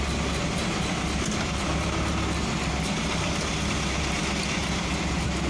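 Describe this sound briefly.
Steady engine and road noise of a vehicle driving along a street, heard from on board.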